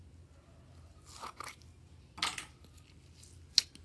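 Small plastic slime tub being opened by hand: crinkly, crackling plastic sounds about a second in and again halfway through, then one sharp click near the end as the lid comes free.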